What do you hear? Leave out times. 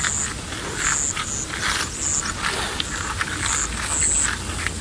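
Water buffalo grazing, tearing and chewing grass in a series of faint crackly strokes. Birds call over it.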